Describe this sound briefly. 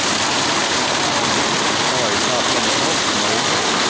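Heavy rain pouring and floodwater rushing through a street, a steady, even wash of water noise, with people's voices faintly in the background.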